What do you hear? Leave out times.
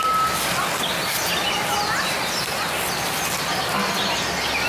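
Small birds chirping and twittering.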